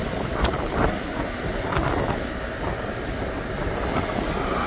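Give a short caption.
Wind buffeting the microphone on an open ferry deck over the steady low rumble of the ship's engines.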